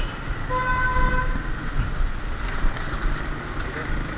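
A vehicle horn toots once, briefly, about a second in, over a steady rumble of street traffic.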